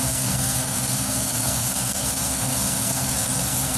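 A steady low motor hum under a constant hiss.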